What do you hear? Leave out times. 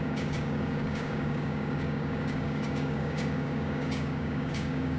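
Mercedes-Benz Citaro O530G articulated bus's diesel engine running as the bus drives. The engine note shifts several times, with scattered light clicks and rattles.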